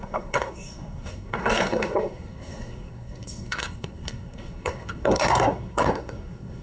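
Scattered metallic clinks and taps as a steel plate is taken off a Siruba industrial buttonhole sewing machine and a screwdriver is handled on the bench, coming singly and in short clusters, the loudest about five seconds in.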